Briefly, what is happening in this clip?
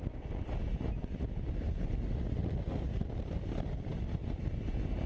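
Wind buffeting the microphone of a moving motorcycle, over the bike's low rumble.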